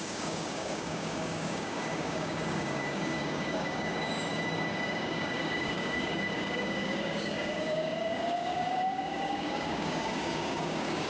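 Electric metro train pulling out of an underground station: a steady high whine, then a whine rising in pitch from about halfway through as the train gathers speed, over the running noise of the cars, with a few sharp clicks.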